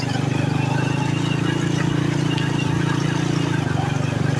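Old motorcycle's engine running at a low, steady speed with an even, rapid putter.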